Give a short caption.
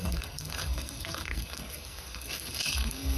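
Macaque chewing dry grains, with scattered small crunching clicks and dull low thumps.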